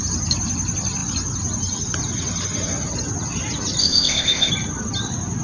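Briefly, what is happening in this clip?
A steady, high-pitched insect trill runs without a break.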